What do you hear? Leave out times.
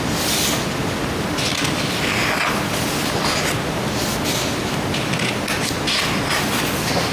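Pages of a large photo book being turned by hand: several short papery swishes and rustles, with light clicks and taps of fingers on the paper between them.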